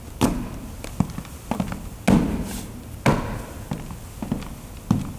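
Hard-soled shoes stepping on a stage floor: sharp, uneven footsteps with a short ring, the loudest about a second apart, with lighter taps between.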